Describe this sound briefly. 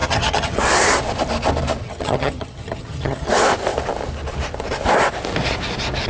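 Isopropyl alcohol wipe scrubbing across the painted wall of a pickup truck bed in several short rubbing passes, cleaning off wax and grime before Velcro adhesive goes on.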